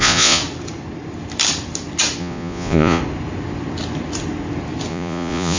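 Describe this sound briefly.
Duct tape pulled and torn from the roll in five short rips.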